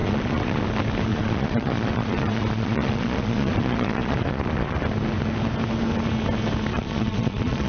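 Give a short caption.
Multirotor drone's electric motors and propellers buzzing steadily, heard from the drone's own onboard camera, with a constant hum that wavers slightly in pitch and wind rushing over the microphone.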